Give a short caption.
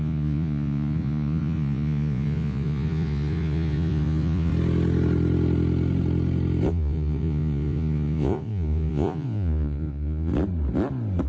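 Kawasaki Z1000 inline-four engine breathing through an Austin Racing GP1R aftermarket dual exhaust, idling steadily.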